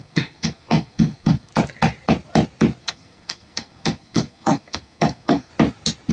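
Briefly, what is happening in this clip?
A large kitchen knife chopping roasted tomatoes, tomatillos and chiles on a maguey leaf.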